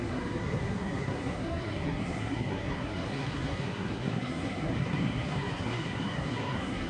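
CP series 3400 electric multiple unit running slowly along the station track: a steady low rumble, with a thin steady high whine above it.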